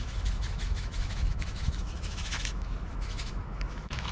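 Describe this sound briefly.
Hands handling things.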